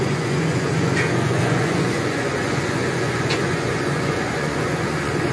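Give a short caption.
Chicken pieces deep-frying in a large karahi of hot oil: a steady sizzle over the low roar of the gas burner beneath it, with a couple of faint pops.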